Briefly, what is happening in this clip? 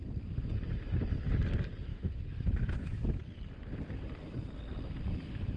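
Mountain bike riding down a dirt singletrack: a steady rumble of tyres on dirt with frequent small knocks and rattles as the bike goes over bumps, all under wind buffeting the microphone.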